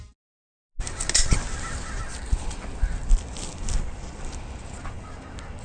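Leafy spearmint stems rustling and snapping as they are picked by hand. The sound starts about a second in with a sharp click, then goes on as scattered small clicks and rustling.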